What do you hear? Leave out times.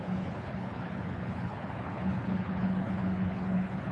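Urban park ambience: a steady wash of distant road traffic, with a low steady hum that fades in and out.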